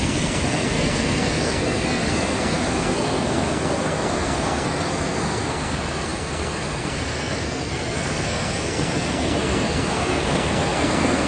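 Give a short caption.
Ocean surf breaking and washing up a sandy shore.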